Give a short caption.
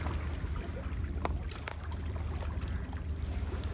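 Wind rumbling on the microphone over water lapping at a rocky shore, with a few scattered clicks.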